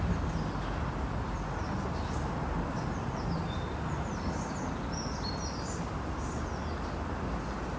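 Several short, high bird chirps over a steady low background noise.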